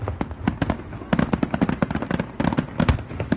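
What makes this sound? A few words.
fireworks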